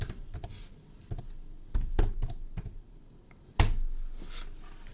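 Computer keyboard keystrokes and mouse clicks, a scattered handful of light clicks with one louder click a little before four seconds in.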